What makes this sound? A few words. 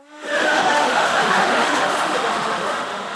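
laughter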